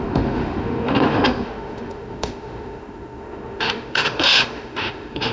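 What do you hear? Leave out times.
Plastic LEGO bricks being handled and pressed together: an irregular string of small sharp clicks and light scrapes.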